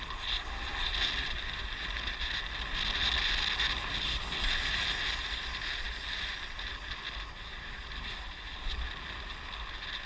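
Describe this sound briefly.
Wind rushing over the microphone of a moving vehicle: a steady low rumble.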